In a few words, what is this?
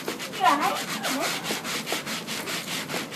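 rubbing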